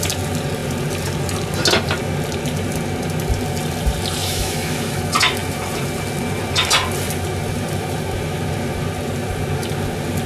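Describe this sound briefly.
Omelette-wrapped sandwich pieces frying in a pan, a steady sizzle as they sit on their cut faces to brown.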